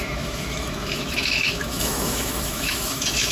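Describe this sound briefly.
Handheld sprayer of a salon shampoo bowl running, water spraying onto hair and into the bowl as a steady hiss.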